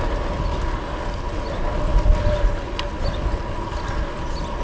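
Riding noise from a road bike in motion: wind buffeting the camera microphone and tyres rolling on asphalt, with a faint steady whine and a single click about three seconds in.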